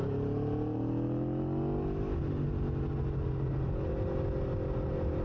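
Sport motorcycle engine under way: the revs climb, drop off suddenly about two seconds in, then hold steady. A low wind rumble runs underneath.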